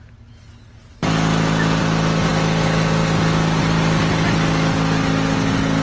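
A motor starts suddenly about a second in and runs at a steady speed, then winds down in pitch near the end.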